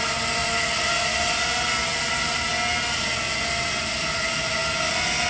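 Small quadcopter's four brushless 1306 motors with three-blade 3-inch propellers whirring steadily in flight, a buzzing whine whose pitch shifts a little as the throttle changes.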